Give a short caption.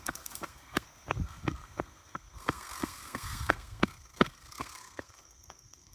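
Bicycle ridden over a rough path: irregular rattling clicks and knocks from the bike, with wind buffeting the microphone in gusts.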